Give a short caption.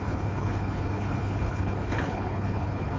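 Wirtgen W220 cold planer's diesel engine running steadily with a deep drone while the tracked machine turns and drives off.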